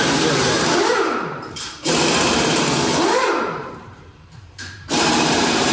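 Steady whirring noise of a small machine running. It breaks off sharply for a moment about two seconds in, fades away over the next couple of seconds, and comes back suddenly near the end.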